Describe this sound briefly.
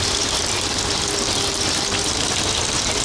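Steady din of distant construction machinery: a continuous rumble and hiss with no distinct knocks or pauses.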